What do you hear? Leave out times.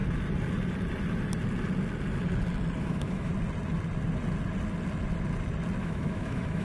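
Steady low drone of a car cruising at highway speed, heard from inside the cabin.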